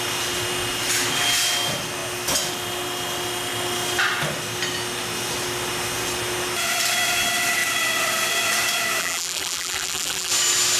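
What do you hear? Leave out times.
Namsung busbar punching, cutting and bending machine working on a copper busbar.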